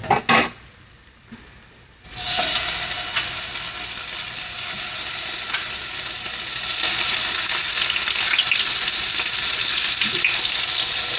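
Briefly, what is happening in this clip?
Slices of Spam luncheon meat frying in hot oil in a nonstick pan.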